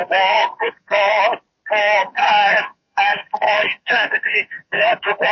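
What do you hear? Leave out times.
A person speaking over a video-call connection, in short phrases with brief pauses.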